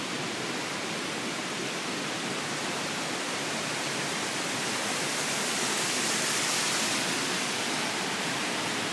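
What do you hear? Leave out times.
Waterfall.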